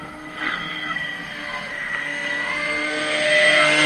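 Electric motor and propeller of a Durafly Brewster Buffalo RC warbird, a faint steady whine from a distance, slowly getting louder as the plane comes closer.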